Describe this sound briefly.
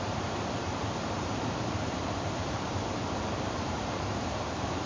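Double-girder overhead coil-handling crane travelling with its cabin: a steady, even machinery noise with a constant low hum that holds unchanged, with no knocks or starts and stops.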